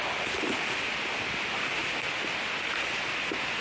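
Bubble wrap around a boxed label printer being handled, giving scattered faint crinkles and clicks over a steady hiss.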